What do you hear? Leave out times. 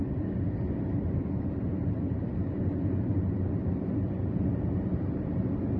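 Steady road and engine noise heard from inside a vehicle travelling at speed along a highway.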